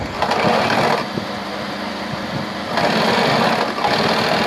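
Electric domestic sewing machine stitching a seam in two runs: a short run near the start, a pause, then a longer run from about three seconds in.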